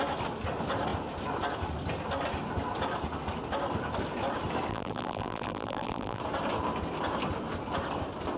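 Large antique gas tractor's slow-turning engine running, its exhaust firing in sharp, uneven beats about two or three a second.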